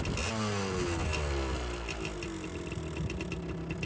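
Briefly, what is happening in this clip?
1986 Yamaha Tri-Z's 250 cc two-stroke single-cylinder engine running.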